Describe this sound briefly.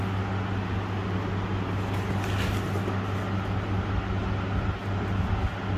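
Steady low electrical hum over a constant hiss, such as a fan or appliance motor running.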